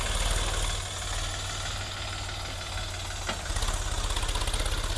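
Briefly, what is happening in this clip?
Sonalika tractor's diesel engine running hard under load as it tries to drag a loaded trolley out of deep sand.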